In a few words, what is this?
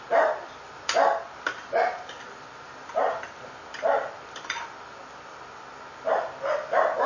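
dog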